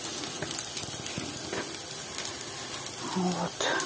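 Apple fritter batter frying in hot oil in a cast-iron skillet: a steady sizzle.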